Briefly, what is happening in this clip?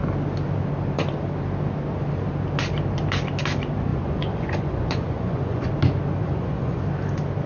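Finger-pump spray bottles of homemade gel-food-colouring ink misting onto paper: about eight short pump clicks and brief sprays, spaced irregularly, over a faint low steady hum.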